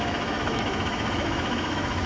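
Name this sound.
cat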